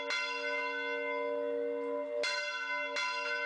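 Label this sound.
church bell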